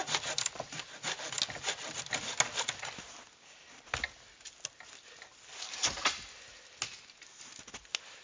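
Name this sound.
hand saw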